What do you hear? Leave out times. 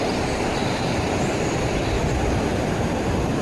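Steady rushing noise of strong wind, with no distinct events.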